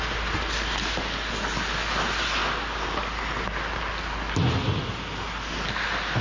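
Steady noise of a hockey game in play, with a sharp knock about two-thirds of the way through and a few dull thumps near the end.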